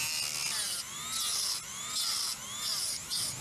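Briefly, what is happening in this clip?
Handheld rotary tool with a small cut-off disc cutting into the plastic motor housing of an angle grinder.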